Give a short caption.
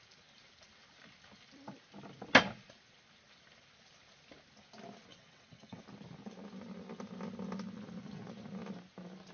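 Water running and splashing into a container.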